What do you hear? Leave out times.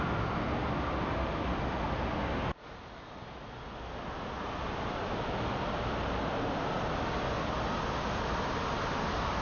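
Steady rushing of water through the slides and pools in an indoor waterpark hall.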